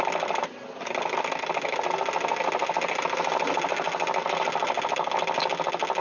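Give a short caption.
Flat wooden stick stirring homemade Danish oil (linseed oil, clear varnish and mineral spirits) in a small cup.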